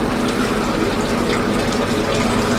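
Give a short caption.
Milk pouring in a steady stream from a tap into a large steel vat, running and splashing evenly as the vat fills.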